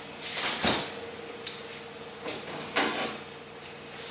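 A few short soft knocks, the clearest about a second in and another about three seconds in, over a faint steady hum.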